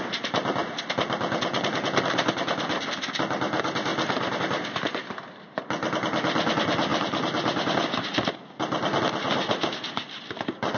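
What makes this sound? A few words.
machine gun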